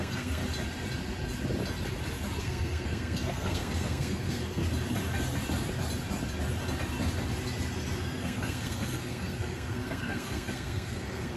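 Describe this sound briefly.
Union Pacific coal train's hopper cars rolling slowly through a grade crossing, a steady heavy rumble with wheels clacking on the rails, while the crossing bells keep ringing.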